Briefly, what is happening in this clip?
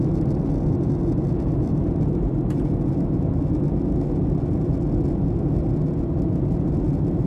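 Steady low drone of a running engine, its pitch and loudness unchanging throughout.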